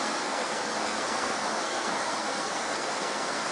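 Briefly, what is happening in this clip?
Heavy rain pouring down steadily in a rainstorm downpour: a dense, even hiss.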